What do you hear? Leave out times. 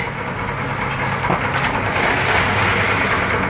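A motor or engine running steadily with a low hum, with three sharp knocks.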